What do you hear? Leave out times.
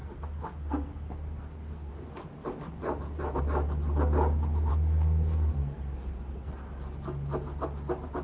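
Graphite pencil scratching across drawing paper in short sketching strokes that come in several bursts with brief pauses between them, over a faint low hum.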